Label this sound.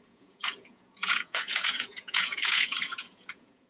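jewelry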